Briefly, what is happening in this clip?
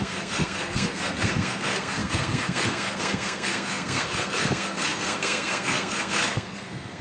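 Hand tools working a wooden frame joint.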